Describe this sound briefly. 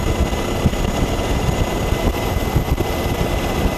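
A formation of OH-58 Kiowa helicopters in flight: a dense, steady rotor chop with a thin steady whine above it.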